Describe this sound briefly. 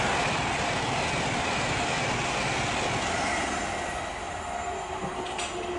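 Virgin Pendolino electric express train passing at speed: a steady rush of wheels and air.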